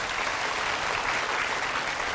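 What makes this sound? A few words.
audience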